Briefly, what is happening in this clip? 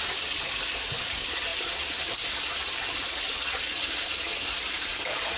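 Water running and splashing as it is poured from a plastic dipper over muddy legs and feet into a basin, with a steady wash of flowing water.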